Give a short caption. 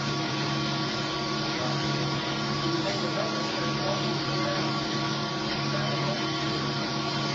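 Home-built Prusa Mendel 3D printer running a print: a faint steady hum.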